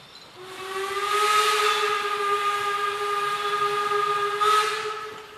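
Steam whistle of the Rügen narrow-gauge steam locomotive 99 4011-5 sounding one long blast of about five seconds as the train departs. The blast starts about half a second in, with a rush of steam hiss at its start and again just before it stops.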